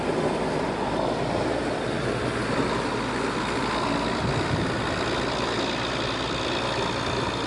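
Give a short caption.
John Deere 7810 tractor's 8.1-litre six-cylinder turbo diesel running steadily as the tractor drives and turns.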